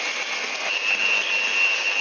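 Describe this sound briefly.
Breville HeatSoft electric hand mixer running, its twin metal beaters whisking eggs and oil in a glass bowl with a rattle of metal against glass.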